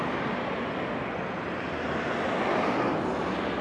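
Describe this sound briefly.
Jet airliner's twin turbofans running at low taxi power.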